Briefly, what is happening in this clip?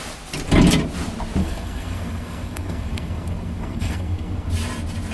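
A 1980 ValmetSchlieren traction elevator running, a steady low hum inside the car.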